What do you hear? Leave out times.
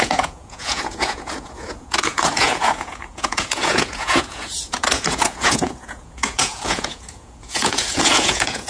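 Small red-handled children's paper scissors snipping through white paper in many short, irregular runs of cuts, with the paper crinkling as it is turned.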